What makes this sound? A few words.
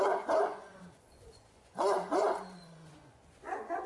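dog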